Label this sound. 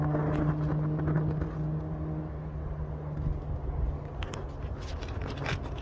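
engine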